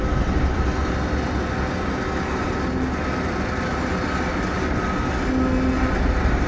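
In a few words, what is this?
diesel engine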